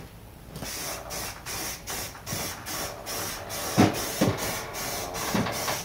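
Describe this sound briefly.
Aerosol spray paint can sprayed in many short bursts one after another.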